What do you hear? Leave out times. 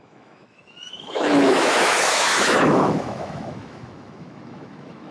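F-35C Lightning II's single Pratt & Whitney F135 turbofan on carrier landing approach: a whine that rises in pitch as the jet closes in.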